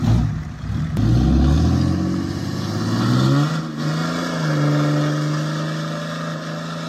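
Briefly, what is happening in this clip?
Lifted fourth-gen Ram pickup doing donuts: the engine is held at high revs while the tyres spin and scrub on concrete.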